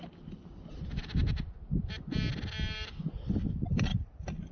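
Hoe blade chopping and scraping into dry dirt, a series of dull thuds. A short buzzy tone about two and a half seconds in lasts under a second.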